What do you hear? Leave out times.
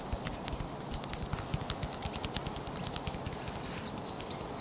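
Soft, irregular tapping clicks.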